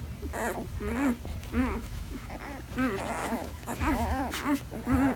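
Newborn Alaskan Malamute puppies squeaking and whimpering: a run of short, high, rising-and-falling cries, one or two a second.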